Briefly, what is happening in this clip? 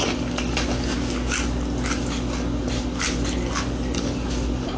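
Close-up chewing and crunching of raw carrots.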